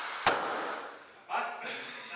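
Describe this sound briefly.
A loaded barbell power clean.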